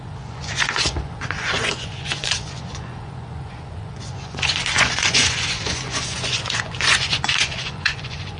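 A sheet of origami paper rustling and crinkling as hands turn it over, fold it and press the creases, in short bursts about half a second in and again from about four and a half to eight seconds in, with a few sharp crackles of the paper.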